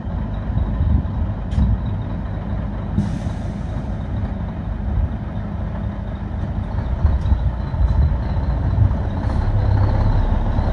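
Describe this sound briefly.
Scania P380 tipper truck's diesel engine idling steadily while the tipper body is lowered.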